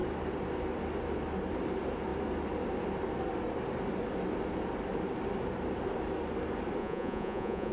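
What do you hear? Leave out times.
A steady, unbroken mechanical drone with a low hum, loud and unchanging throughout.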